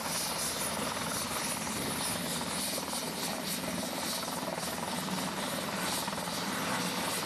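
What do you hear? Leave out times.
Eurocopter EC130 B4 helicopter coming in to land and hovering low over the pad: its rotor and turboshaft engine run with a loud, steady, even noise and a thin high whine over it throughout.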